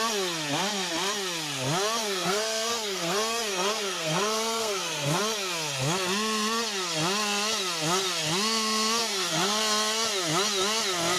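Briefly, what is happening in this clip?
Husqvarna 560 XP two-stroke chainsaw cutting through a fallen tree trunk.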